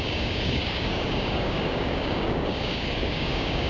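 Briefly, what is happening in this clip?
Steady, loud rush of airflow over a camera mounted on a Fox glider in flight.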